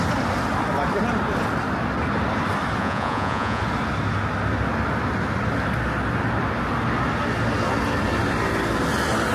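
Steady city road traffic noise from cars running along the street, with a low engine hum joining about halfway through.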